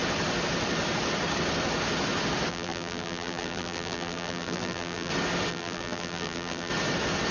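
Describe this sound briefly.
Sawmill machinery running steadily as powered roller conveyors carry a sawn board: a loud, even mechanical noise with a faint high whine.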